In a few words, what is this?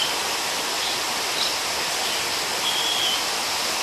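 bird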